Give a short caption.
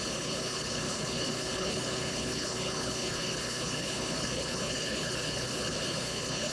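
Bee vacuum's motor running with a steady, unchanging hum.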